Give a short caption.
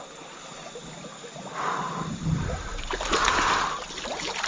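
Trout stream water running and trickling.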